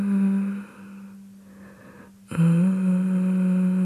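A human voice humming a long, steady 'mm' note that stops about a second in. A second hummed note starts sharply about two and a half seconds in, slides slightly up in pitch and holds to near the end.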